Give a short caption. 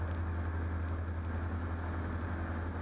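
Light aircraft's piston engine running steadily, heard from the cockpit.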